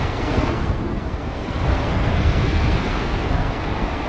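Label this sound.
sea waves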